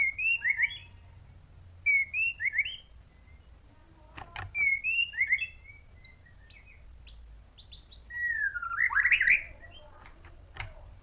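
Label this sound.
white-rumped shama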